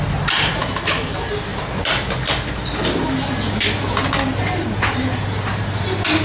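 Irregular sharp clicks and taps, about eight over several seconds, the loudest about half a second in, over a low steady hum.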